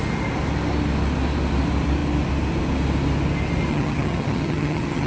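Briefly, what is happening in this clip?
Steady road traffic on a busy city street: a continuous low rumble of buses and cars, with an engine hum running underneath.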